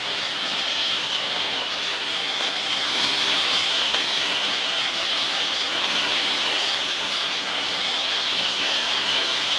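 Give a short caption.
Swollen, muddy floodwater flowing fast past the riverbank, a steady rushing and swirling of water.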